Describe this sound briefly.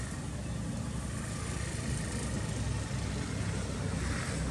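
A steady low rumble of outdoor background noise, with no distinct event standing out.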